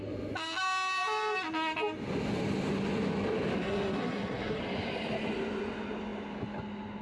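Class 060-EA (LE 5100 kW) electric locomotive sounding its horn, a short blast and then a longer one of about a second and a half, as it approaches. The locomotive and its passenger coaches then pass close by with a loud rushing noise that fades away near the end.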